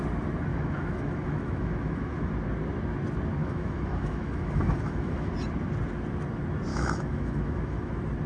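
Running noise of a Yokohama Municipal Subway Blue Line 3000R train heard inside the cab, played backwards: a steady rumble with a faint steady hum, and a brief high-pitched squeak about six and a half seconds in.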